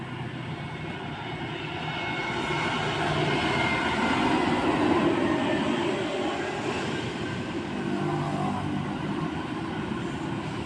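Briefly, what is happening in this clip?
Steady street traffic noise.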